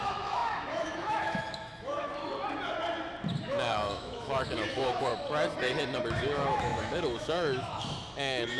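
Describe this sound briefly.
Basketball bouncing on a hardwood gym floor in a large, echoing hall, mixed with the voices of players and spectators. It starts with a few separate bounces.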